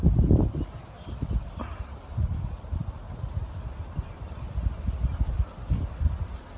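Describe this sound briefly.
Wind buffeting a phone microphone outdoors, a rumble that rises and falls in gusts.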